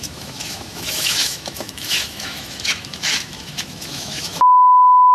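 Rustling and scraping of a backpack's fabric and zips as hands search through it, then near the end a steady high beep of about a second that blanks out all other sound: a censor bleep dubbed over a word.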